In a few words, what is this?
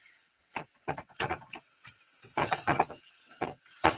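spatula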